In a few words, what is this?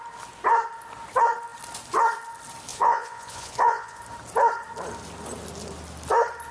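dog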